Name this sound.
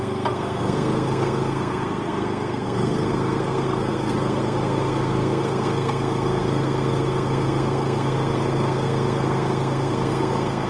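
engine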